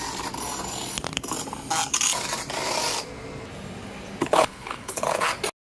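Battery-powered motorized fishing lure thrashing against a clear plastic tub, a scratchy, rasping scraping with irregular louder strokes. It cuts off suddenly near the end, followed by a brief loud burst of noise.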